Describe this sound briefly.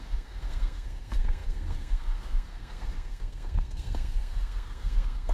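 Wind buffeting the microphone in a heavy, fluctuating rumble, over the hiss and splash of a windsurf board cutting through choppy sea water.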